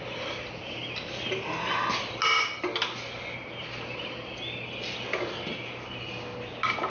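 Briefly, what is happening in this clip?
Metal hand tools and loose parts clinking and clattering against a stripped-down cast-iron V8 engine block in irregular sharp strikes, over a steady low hum.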